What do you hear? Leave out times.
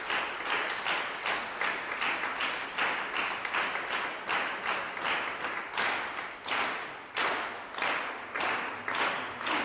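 Audience applause that starts right after a moment of quiet.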